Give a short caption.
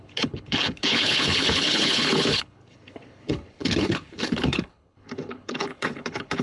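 Clicks, knocks and rattles of things being handled.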